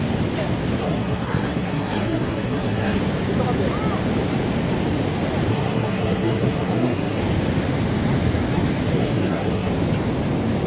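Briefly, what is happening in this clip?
Steady rushing noise of river water pouring over a low weir, mixed with wind buffeting the microphone.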